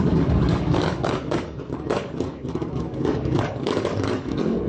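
Corvette's V8 exhaust popping and banging on a two-step launch limiter: about a dozen sharp, irregular cracks over a few seconds, with the engine's low rumble underneath.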